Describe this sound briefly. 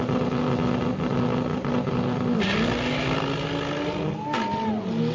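Turbocharged Honda Civic drag car engine held at steady high revs on the starting line, the pitch stepping up and down.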